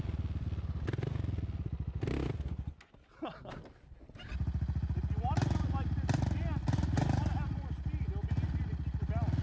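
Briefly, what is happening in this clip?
Sport ATV engine revving hard and easing off under the throttle during wheelie runs.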